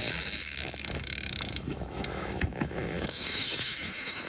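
Fly reel's click-and-pawl drag ratcheting in a fast buzz while a hooked fish is played. It runs for the first couple of seconds, pauses, then comes back louder a little past three seconds, its rate speeding and slowing.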